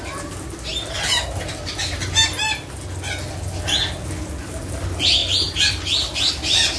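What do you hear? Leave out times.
A large flock of parakeets with wings flapping again and again as birds flutter up and settle, over many short high-pitched calls.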